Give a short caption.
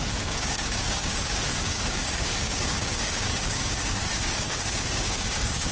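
Faulted underground power cable arcing in an open trench: a loud, steady rush of hissing noise with a low electrical hum under it.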